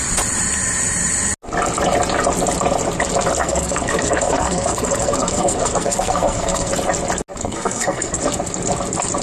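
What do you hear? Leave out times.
Potato stew simmering in a steel pot on the stove, its broth bubbling steadily with a crackle of small pops.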